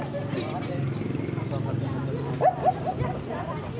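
Background chatter of onlookers while a message is whispered ear to ear, with two short, sharp rising yelps in quick succession a little past the middle.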